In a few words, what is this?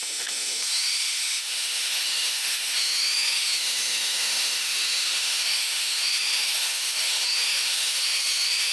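angle grinder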